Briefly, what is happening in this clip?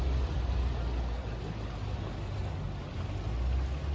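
Motorboat engine running steadily under way, a low hum mixed with the rush of water and wind noise.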